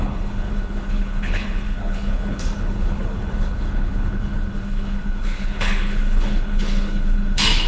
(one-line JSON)
{"title": "lech, arlberg, mountain gondola", "date": "2011-06-08 09:50:00", "description": "The Lech-Oberlech mountain Gongola ground station recorded in the early afternoon in winter time. The sound of the engine taht moves the steel rope, som passengers entering the hall passing the cashier, A Gondola arriving.\ninternational sound scapes - topographic field recordings and social ambiences", "latitude": "47.21", "longitude": "10.14", "altitude": "1441", "timezone": "Europe/Vienna"}